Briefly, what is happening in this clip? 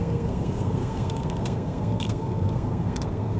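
Car cabin noise while driving: a steady low rumble of engine and tyres.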